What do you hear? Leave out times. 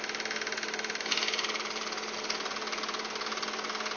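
Film projector running: a steady motor hum under the continuous mechanical clatter of the film-advance mechanism, with a few brief louder rattles.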